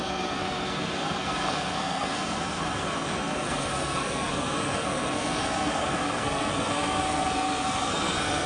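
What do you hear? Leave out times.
Gantry-type CNC grinding machine running, its spindle-mounted grinding wheel working over the face of a machine-tool ram: a steady machine hum with several steady whining tones.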